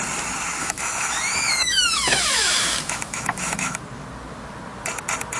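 A door creaking open: a squeal that slides steeply down in pitch over about a second and a half, starting about a second in. A sharp click comes at the very start, and a few light clicks come near the end.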